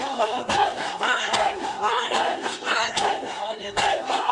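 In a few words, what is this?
chest-beating crowd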